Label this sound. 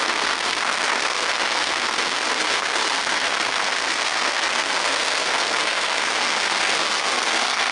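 firecrackers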